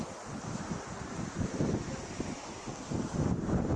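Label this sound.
wind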